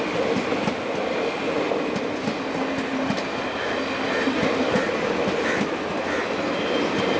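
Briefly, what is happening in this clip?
Passenger coaches rolling past on a curve: steady wheel-and-rail noise with clickety-clack over the rail joints and thin wheel squeals now and then.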